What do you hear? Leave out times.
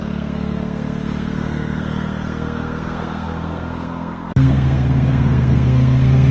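Motorcycles riding one after another through a hairpin bend, their engines rising and falling in pitch as they accelerate and pass close by. The sound changes abruptly several times where short clips are cut together.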